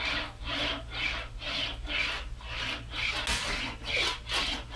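Sheet-metal cab corner panel being rolled back and forth through an English wheel, a rhythmic swish of the metal rubbing between the wheels about twice a second. These are light passes to blend out stop marks. A single sharp knock comes about three and a half seconds in.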